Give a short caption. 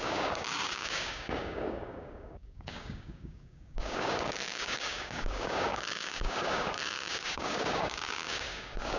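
Small consumer firework cakes firing shot after shot.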